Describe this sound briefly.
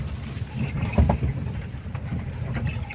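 Lowered 1985 Toyota Kijang driving over a rough dirt track, heard from inside the cabin: a steady low engine drone with scattered knocks and rattles.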